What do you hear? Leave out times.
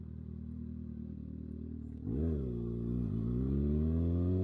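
2019 Kawasaki Ninja ZX-6R inline-four with an aftermarket Austin Racing exhaust, ridden slowly.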